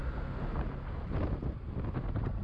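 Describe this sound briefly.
Motor scooter riding along the road.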